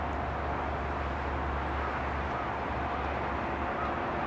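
Diesel railcar engine idling while the train stands at the platform: a steady low rumble with a thin, steady whine above it.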